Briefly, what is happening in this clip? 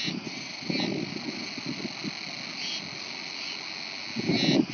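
Wind buffeting the microphone in irregular gusts, over insects chirping in short repeated calls above a steady high-pitched buzz.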